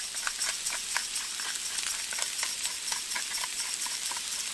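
Bacon and chanterelle mushrooms frying in fat in a cast-iron pan: a steady sizzling hiss with many small crackling pops.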